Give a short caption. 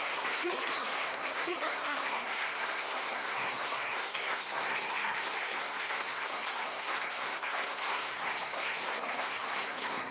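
Audience applauding steadily and without a break, with a few voices heard through the clapping.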